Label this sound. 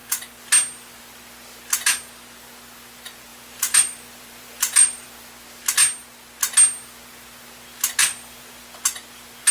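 remote control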